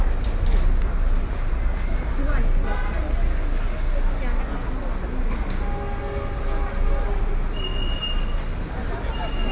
Lishui Road, Shanghai - walking in the Street
walking in the Street, Shopping street sounds, The crowd, Bicycle brake sound, Traffic Sound, Binaural recording, Zoom H6+ Soundman OKM II
Shanghai, China, 25 November